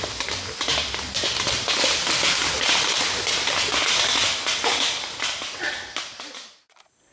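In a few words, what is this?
leaf litter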